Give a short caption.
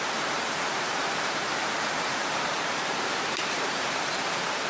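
A few sharp, separate clicks as fingers handle the capped turret of a Leupold VX-6 1-6x24 riflescope.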